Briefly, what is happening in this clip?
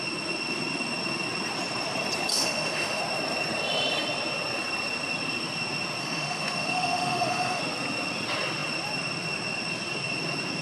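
A steady high-pitched whine over a haze of outdoor background noise.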